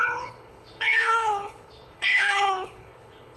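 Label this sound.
cat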